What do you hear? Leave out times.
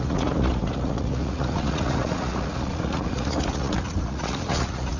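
Dog-drawn four-wheeled dryland cart rolling over a leaf-covered dirt trail: a steady low rumble of tyres and frame, with frequent small rattles and knocks, and wind buffeting the microphone.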